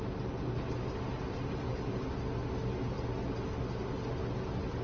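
Steady machine whirr with a constant low hum and a fainter higher tone, unchanging throughout.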